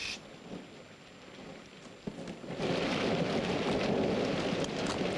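Film soundtrack of a thunderstorm: steady rain, with a loud roll of thunder setting in about two and a half seconds in and carrying on. A brief hiss is heard at the very start.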